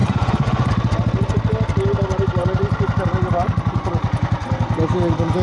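Royal Enfield Bullet Electra's single-cylinder four-stroke engine idling with a steady, even beat, heard close to the exhaust silencer.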